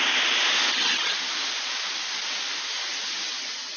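A loud, steady rushing hiss like air or running water. It eases slightly about a second in and fades out just after four seconds.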